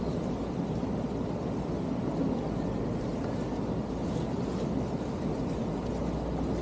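Steady rushing of a fast-flowing stream running past, an even noise that holds at one level throughout.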